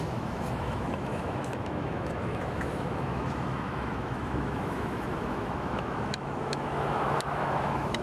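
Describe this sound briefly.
Permobil F3 power wheelchair driving, its drive motors humming under steady road and traffic noise.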